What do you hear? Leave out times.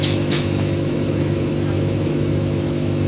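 Steady low electrical hum.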